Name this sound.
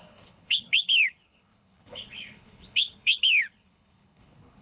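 bulbul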